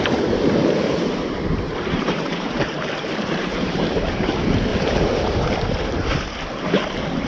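Ocean surf washing on a beach, swelling and easing, with wind buffeting the microphone.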